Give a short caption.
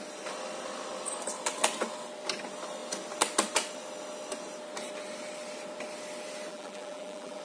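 HP Designjet 130 wide-format inkjet printer running its printhead alignment, the carriage shuttling across the paper. A steady motor hum.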